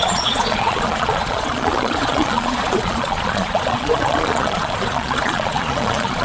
Big Creek, Indian Camp Creek Park, Foristell, Missouri, USA - Big Creek
Big Creek sings.
Missouri, United States, 30 May